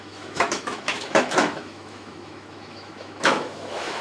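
Small plastic toy hair clips clicking and clattering as they are handled and set down on a tabletop: a few light clicks in the first two seconds and a louder clatter about three and a half seconds in.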